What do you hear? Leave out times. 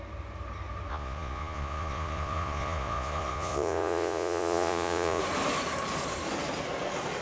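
Diesel locomotive approaching and passing close by, sounding a chime air horn.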